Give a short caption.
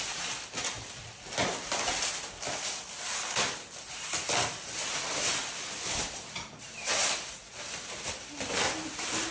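Plastic stretch wrap being peeled and pulled off a large glass aquarium tank, crinkling and rustling in irregular bursts.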